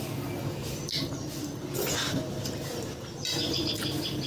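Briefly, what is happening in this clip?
Eating by hand from a steel plate: wet chewing and lip smacks, with scattered clicks of fingers scraping and mixing rice and curry on the plate.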